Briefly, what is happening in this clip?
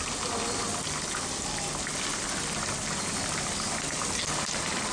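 Semolina-and-potato patties (suji aloo chop) deep-frying in hot oil in a pan: a steady sizzle, with a few light clicks.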